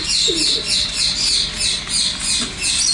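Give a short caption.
Teddy pigeons cooing in short low glides, over high chirping from birds.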